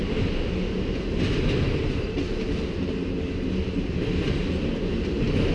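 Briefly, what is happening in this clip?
Freight train of autorack cars rolling steadily past: a constant rumble of steel wheels on rail.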